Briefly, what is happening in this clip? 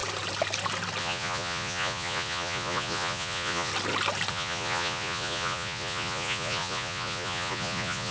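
Water swirling in a whirlpool and draining down a hole, a steady rushing trickle, with a constant low hum underneath.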